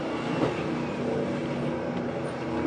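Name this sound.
thumps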